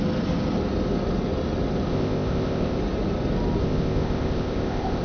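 Steady low rumble of a large ship's machinery, with faint steady hum tones above it.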